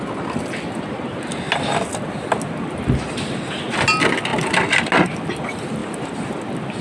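Scattered knocks and clicks of wood being poked and fed into a clay charcoal stove, the loudest two close together about five seconds in, over a steady background hiss.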